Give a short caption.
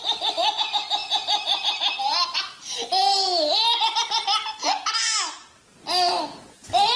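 A baby's belly laughter: loud, rapid pulses of laughing, run together in long peals with short breaths between.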